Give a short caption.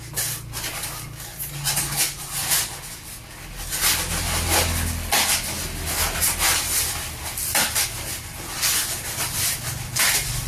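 Irregular rustling, crinkling and scraping handling noise, with scattered clicks and knocks.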